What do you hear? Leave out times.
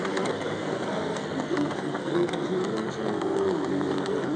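Vehicle engine accelerating through the gears.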